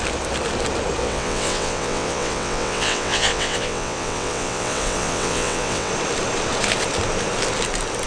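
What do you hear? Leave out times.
Heavy rain falling steadily, an even rushing hiss, with a few sharp metallic clicks and clinks now and then from metal tongs against a stainless steel pot.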